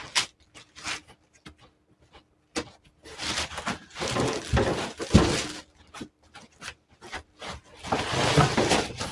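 Box cutter scraping and cutting at styrofoam packing inside a cardboard box, with scattered clicks and knocks. There are two longer stretches of scraping, the first around the middle, with a sharp knock, and the second near the end.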